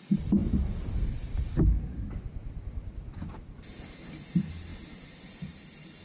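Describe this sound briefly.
Compressed-air hose hissing steadily in the background, a high constant hiss.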